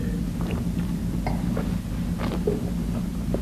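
A mouthful of wine being sipped and worked around the mouth in a wine tasting, heard as faint, scattered wet mouth clicks. A steady low hum runs under it.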